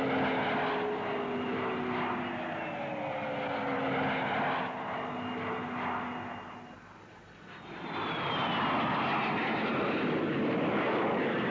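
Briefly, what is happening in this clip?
Jet noise from a de Havilland Trident airliner's three rear-mounted Spey turbofans flying past, with whining tones that slide slowly down in pitch.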